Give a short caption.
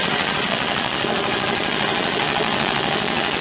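Large sawmill band saw running steadily as a big log is pushed through it on the carriage: a loud, even machine hum with several fixed pitches.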